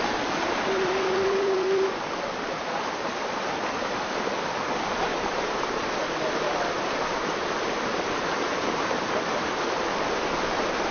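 Steady rush of running water. A short held hum sounds about half a second in.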